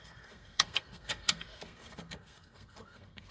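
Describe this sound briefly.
Irregular clicks and light knocks of metal and plastic as a new rear shock absorber is worked by hand up into its upper mount on a Honda Dio scooter's frame, with birds calling now and then.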